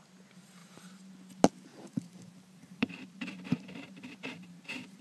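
Handling of a clear plastic tarantula enclosure: a few sharp plastic clicks and taps, the loudest about one and a half seconds in, then a run of softer ticks and rustles, over a faint steady hum.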